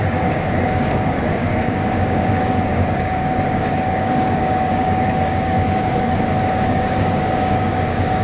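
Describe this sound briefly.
Gleaner S97 combine harvesting dry corn, heard from inside the cab: a steady machine drone with a constant high whine running through it.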